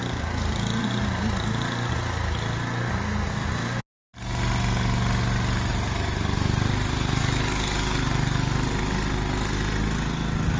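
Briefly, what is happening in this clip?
A snowblower's small engine running steadily.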